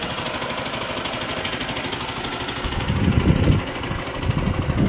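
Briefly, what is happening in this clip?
Zontes GK 125 single-cylinder 125 cc motorcycle engine idling steadily.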